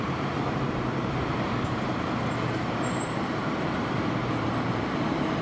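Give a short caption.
City street traffic noise.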